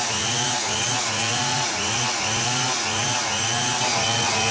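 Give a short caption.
Two-stroke chainsaw running at full throttle, ripping lengthwise down through a log to cut planks, the engine note wavering quickly up and down under the load of the cut.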